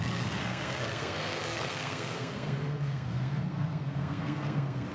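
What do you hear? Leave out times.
Several demolition derby cars' engines running hard and revving together, their pitch rising and falling as they drive and push into each other in the dirt arena.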